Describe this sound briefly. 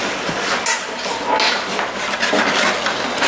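Unboxing noise: paper and cardboard rustling and scraping, a plastic bag crinkling, and irregular knocks as a boxed stainless steel toaster is pulled out of its packaging.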